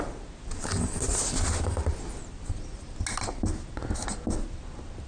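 Dry-erase marker squeaking and scratching across a whiteboard as a word is written, followed by several light knocks and clicks from the board and marker being handled.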